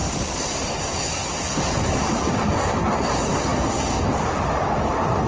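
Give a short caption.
Steady running noise of an MBTA Blue Line subway car heard from inside the car.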